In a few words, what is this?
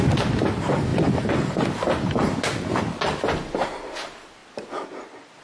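footsteps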